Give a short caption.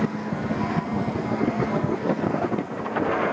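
Truck driving along, a steady engine hum under continuous road and tyre noise, with wind buffeting the microphone.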